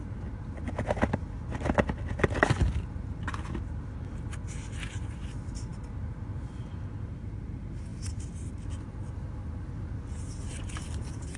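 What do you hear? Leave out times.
Handling of a Benchmade 535 Bugout folding knife and its cardboard box.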